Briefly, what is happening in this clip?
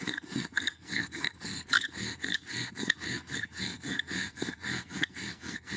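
Wooden spindle of a spring-pole string drill spinning in a fireboard notch, willow and incense cedar rubbing together, as a friction fire is worked.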